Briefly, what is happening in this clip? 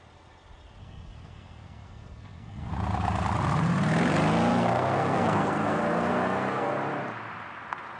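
Mercedes W212 E63 AMG's V8 running through a MEC Design 'Earthquake' aftermarket exhaust, the quieter of its two versions.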